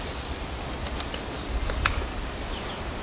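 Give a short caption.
Steady low background rumble with two sharp clicks.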